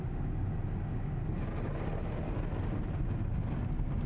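Ryko Softgloss XS automatic car wash heard from inside a pickup's closed cab: water spray and a cloth wash brush working over the truck, a steady noise with a deep rumble.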